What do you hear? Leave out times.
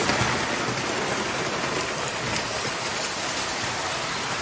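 Several toy model trains, led by steam locomotives, running on metal track: a steady rumbling clatter of wheels and motors that swells every so often as a train passes close by.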